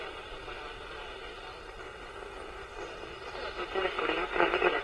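Hengxing pocket AM radio's small speaker giving out hiss and static with a weak station underneath. About four seconds in, a broadcast voice comes in louder and clearer.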